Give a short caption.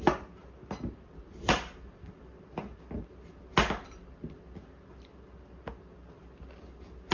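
Kitchen knife slicing a carrot on a cutting board.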